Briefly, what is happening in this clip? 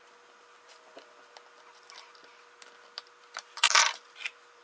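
Small clicks, ticks and scrapes of a screwdriver working the screws of a wall outlet and its plastic cover plate as the outlet is unscrewed and pulled from its electrical box.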